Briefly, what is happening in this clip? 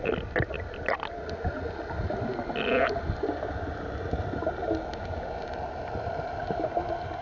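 Underwater sound heard through a submerged camera: muffled gurgling water movement with scattered sharp clicks and knocks.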